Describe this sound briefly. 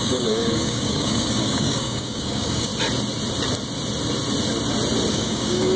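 Steaks and shrimp sizzling steadily on a hot teppanyaki flat-top grill, a continuous hiss over the hum of the restaurant.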